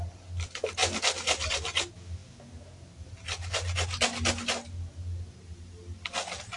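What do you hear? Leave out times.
Small handheld grater rasping over lemon peel, zesting the lemon.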